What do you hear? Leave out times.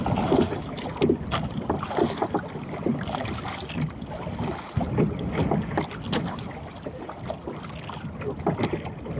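Wind buffeting the microphone over choppy sea.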